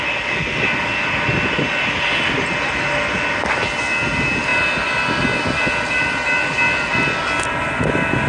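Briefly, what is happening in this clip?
San Diego Trolley light-rail train running past the platform.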